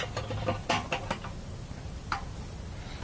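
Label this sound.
fuel pump assembly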